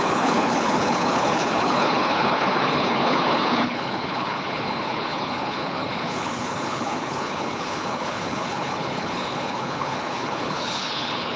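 Steel hot rolling mill running: a loud, steady industrial din from the rolling stands, motors and roller table as red-hot steel bar passes through, a little quieter from about three and a half seconds in, with a faint steady high whine.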